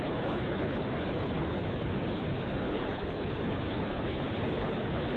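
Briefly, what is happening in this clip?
Multiplex FunCub RC model plane in flight, heard from its onboard camera: a loud, steady rush of propeller and airflow noise over the microphone, with a faint electric motor hum underneath that shifts slightly in pitch a few times.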